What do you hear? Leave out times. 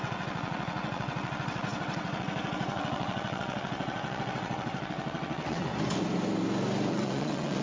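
Woodland Mills HM130 Max sawmill's engine running steadily.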